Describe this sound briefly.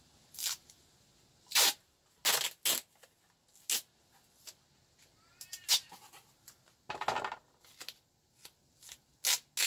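Adhesive tape being pulled off the roll and torn into strips to bind a prop's handle: a series of short, sharp ripping sounds.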